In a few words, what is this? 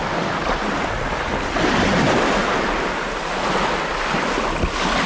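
ocean waves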